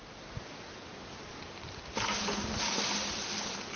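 A honeybee swarm being shaken off leafy branches into a plastic bucket: about two seconds in comes a sudden rustle of leaves with a steady buzzing of disturbed bees, which slowly fades.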